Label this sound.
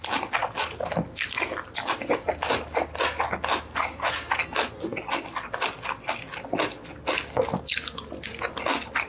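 chewing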